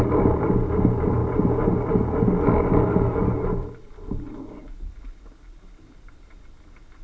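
Underwater, a steady mechanical drone with fast pulsing, like a motor heard through water, cuts off about three and a half seconds in and leaves fainter, uneven water noise.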